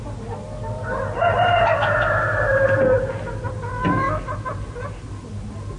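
A rooster crowing faintly: one long call starting about a second in, followed by a few shorter, fainter calls.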